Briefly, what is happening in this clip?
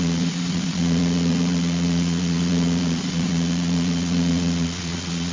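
Single-engine light aircraft's piston engine and propeller droning steadily at climb power just after take-off, heard from inside the cockpit. A faint steady high whine sits above the drone.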